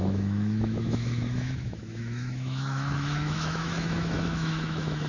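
Suzuki Samurai's engine revving hard as it drives off-road across rough grass. The pitch climbs, drops about one and a half seconds in as it shifts gear, then climbs again and holds steady.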